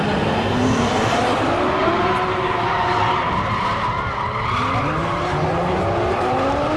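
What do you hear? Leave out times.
Drift cars' engines revving hard, their pitch climbing again and again as they slide, over steady tyre skidding noise.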